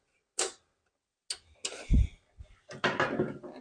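Scattered sharp clicks with a dull knock about halfway through, then a flurry of light clicks, as hands handle and work the carburetor linkage and air filter base of a Honda GCV160 mower engine.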